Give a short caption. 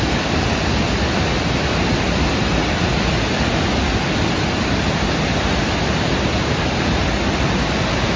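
Steady, loud rush of a whitewater rapid and waterfall pouring over rocks, an even roar of churning water with no let-up.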